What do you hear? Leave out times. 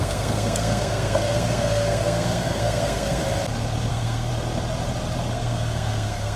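Kubota M6040S tractor's diesel engine running steadily under load as it drives a rotary tiller through flooded paddy mud, with a steady whine above the engine note.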